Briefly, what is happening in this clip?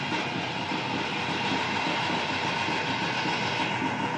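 Loud, fast, unbroken drumming from a temple festival percussion ensemble, with a steady high held tone running through it.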